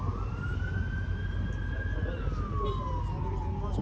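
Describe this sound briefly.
Emergency vehicle siren in a slow wail: one tone sweeps up quickly, holds.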